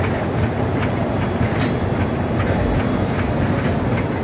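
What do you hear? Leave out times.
Automatic roll-bag making machine running, a Gur-ish DRM-ROLL 900 line sealing and perforating film on its drums.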